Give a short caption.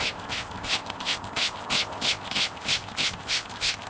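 Hand trigger spray bottle squirting water onto a sanded plastic headlight lens to wet it.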